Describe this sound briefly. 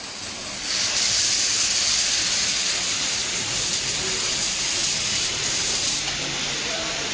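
Arc welding on an exhaust pipe joint.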